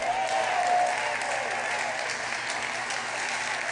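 Congregation applauding, a steady crackling clapping that carries through, with a brief held note near the start.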